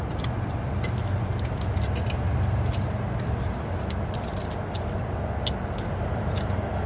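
Steady low outdoor rumble with many irregular sharp clicks and ticks scattered through it.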